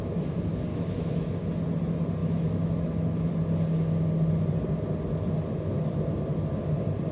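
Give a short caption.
Running noise of a JR Hokkaido 721 series electric multiple unit heard from inside the passenger car: a steady rumble of wheels on rail with a low hum, easing slightly in loudness as the train slows for the next station.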